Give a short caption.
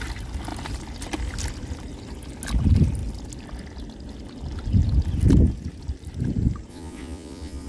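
Hands splashing and stirring in shallow muddy water, with water trickling and dripping and scattered small clicks.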